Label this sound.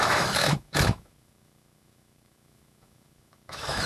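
power drill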